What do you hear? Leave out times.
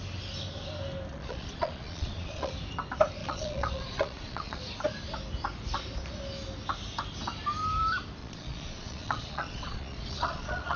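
Domestic chickens clucking and calling in short, scattered notes.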